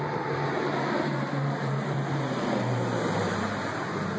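B-29 Superfortress's four Wright R-3350 radial piston engines and propellers droning as the bomber passes low overhead on its landing approach. The drone drops in pitch about three seconds in as the aircraft goes over.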